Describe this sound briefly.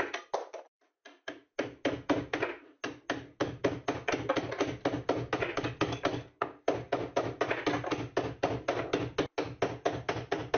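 Hammer striking a wood chisel in quick runs of taps, chopping slots into a clamped stack of laminated particleboard pieces, with short pauses between runs.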